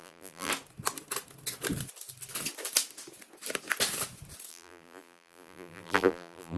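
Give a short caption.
Cardboard retail box being unsealed and opened by hand.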